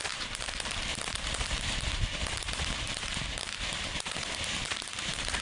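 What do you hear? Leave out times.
Ground fountain firework burning, a steady hiss full of dense, rapid crackling as it sprays sparks.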